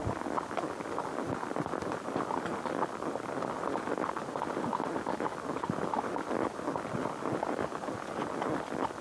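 Horse's hooves walking on a path covered in fallen leaves: a steady, irregular run of soft hoofbeats and many small clicks.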